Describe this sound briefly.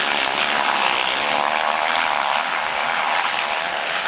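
Motocross dirt bike engines revving hard on the track, the pitch rising and falling.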